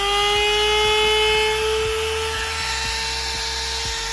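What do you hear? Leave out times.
Ryobi trim router whining as it cuts an edge profile across the grain of a wooden board, its pitch wavering and dipping as the bit takes load.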